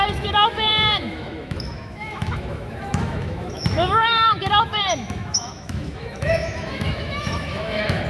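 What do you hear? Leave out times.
A basketball being dribbled on a hardwood gym floor, its bounces echoing in the hall, mixed with voices shouting from the court and sideline.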